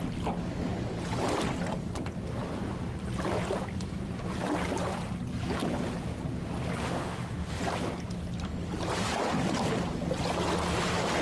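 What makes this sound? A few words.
lake waves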